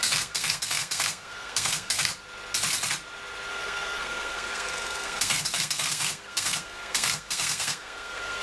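ASR33 Teletype printing characters received from a PC terminal: bursts of rapid mechanical clacking in the first three seconds and again from about five and a half to eight seconds in, over the steady hum of its running motor.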